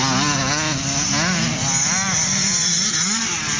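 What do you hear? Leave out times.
Motocross dirt bike engine revving, its pitch rising and falling again and again as the throttle is opened and closed.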